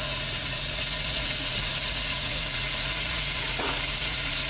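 A piece of butter sizzling steadily as it melts in a hot non-stick pot, with a small tick about three and a half seconds in.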